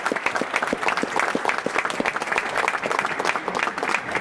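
Audience applauding: many hands clapping at once in a dense, steady patter, with a few louder single claps standing out.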